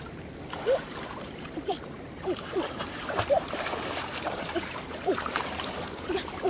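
Shallow muddy water sloshing and splashing as a person wades and gropes through it by hand, with many small irregular plops and gurgles.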